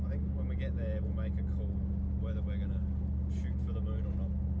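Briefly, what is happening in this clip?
Steady engine and road drone of a 4WD cruising on the highway, heard from inside the cabin.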